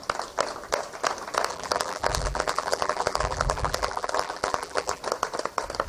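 Audience and people on stage applauding, many hands clapping in a dense, steady patter.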